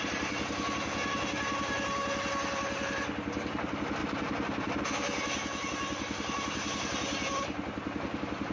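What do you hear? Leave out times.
Large engine-driven circular saw blade ripping a green log lengthwise. The engine runs steadily the whole time, and the blade's rasping whine rises over it in several stretches of cutting, with short gaps where only the engine runs.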